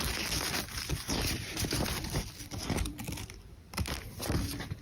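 Glossy paper leaflet from a DVD case being handled and leafed through: faint rustling and crinkling with scattered sharp crackles, the loudest about four and a half seconds in.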